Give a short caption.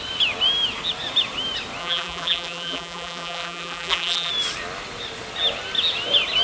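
A flock of small seed-eating birds chirping, many short high chirps overlapping in busy bursts with a few quieter gaps.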